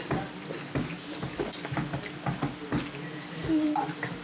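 Drinking soda from a plastic bottle: small wet clicks and swallows scattered through. A faint steady low hum runs underneath.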